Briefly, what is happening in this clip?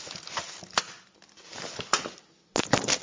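Plastic shopping bags and cellophane packaging rustling and crinkling as groceries are handled and unpacked, in irregular stretches with a few short pauses.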